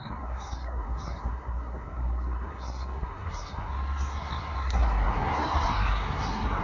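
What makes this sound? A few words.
bird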